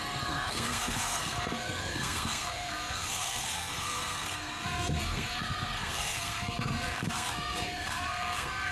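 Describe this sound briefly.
Electric hair clippers buzzing steadily as they shave hair off a head, the buzz swelling and dipping with each pass through the hair.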